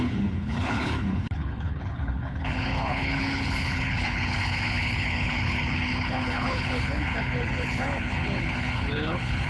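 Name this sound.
truck engine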